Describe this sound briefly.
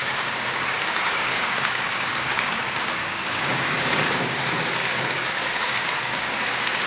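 H0-scale model freight train, a Vectron locomotive hauling tank wagons, rolling past on the layout's track.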